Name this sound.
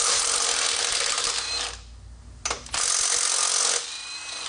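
power tool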